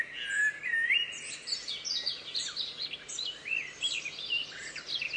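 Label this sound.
songbird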